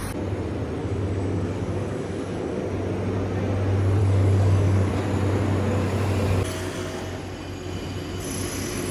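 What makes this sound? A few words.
construction machinery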